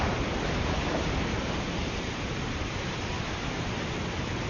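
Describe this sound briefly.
Thunderstorm: a steady, heavy hiss of rain broken by several sharp thunder cracks.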